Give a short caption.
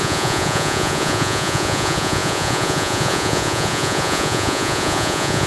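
Small forest waterfall running full and splashing into a shallow pool: a steady, even rush of water.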